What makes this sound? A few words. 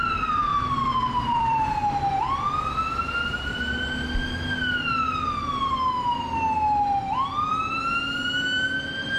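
fire engine siren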